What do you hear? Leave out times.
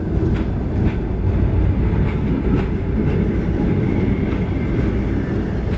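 Coaches of a Russian long-distance passenger train rolling past at speed: a steady rumble of wheels on rails with frequent sharp clacks as the wheels cross the rail joints.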